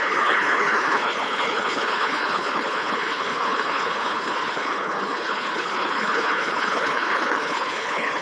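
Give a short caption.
A radio-controlled model jet's turbine engine running, a steady high rushing whine whose pitch drifts up and down.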